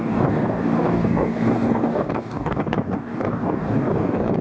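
Wind buffeting the microphone over the road and engine noise of a moving car. A low engine drone is heard through the first two seconds.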